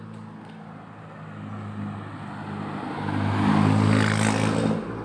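A car driving past close by. Its engine hum and tyre noise swell to a peak about three and a half seconds in, then die away quickly.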